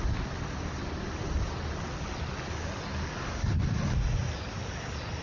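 Wind buffeting the camera microphone: an uneven low rumble, with a stronger gust about three and a half seconds in.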